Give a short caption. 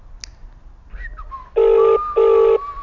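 Double-ring telephone ringback tone playing through a smartphone's speaker: an outgoing call waiting to be answered.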